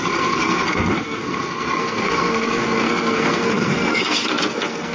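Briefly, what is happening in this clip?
2007 Acco side-loading garbage truck collecting wheelie bins.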